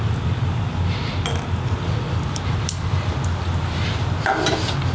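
Small laptop screws clinking as they are set down: a few light metallic clicks with a short bright ring, over a steady low hum.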